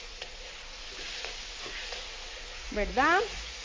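Diced raw chicken sizzling steadily in hot oil in a wok as it is seared, with a metal spoon scraping and stirring it now and then.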